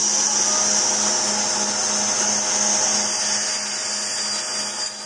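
Steady electrical hum with a faint hiss, with no tool running; the level drops slightly near the end.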